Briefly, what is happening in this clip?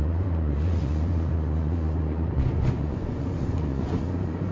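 Car engine and road noise heard from inside the cabin while driving: a steady low hum.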